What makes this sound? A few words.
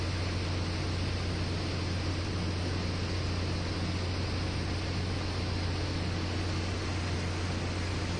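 engine room machinery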